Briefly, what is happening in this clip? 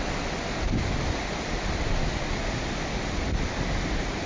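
Jaldhaka River rushing over boulder rapids: a steady, even white-water roar. A few brief low thumps stand out.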